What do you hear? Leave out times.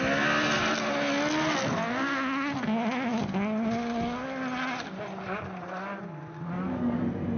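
Rally car engines at full effort: first a Volkswagen Golf rally car's engine revving hard and unevenly, pitch jumping up and down as it is driven on gravel.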